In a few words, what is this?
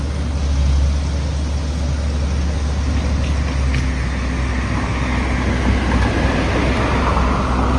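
garbage truck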